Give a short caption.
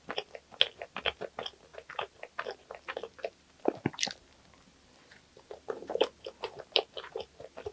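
Chewing a soft cookies-and-cream sandwich on white bread.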